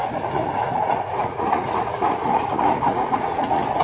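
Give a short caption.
Caterpillar E120 tracked excavator travelling on its steel crawler tracks, its diesel engine running steadily under the clatter of the tracks.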